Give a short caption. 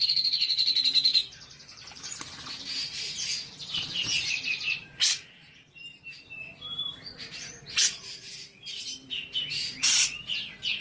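Cucak jenggot (an Alophoixus bulbul) calling in bursts of sharp chattering notes, with a couple of longer trills, while it bathes in a cage water tray, with some splashing.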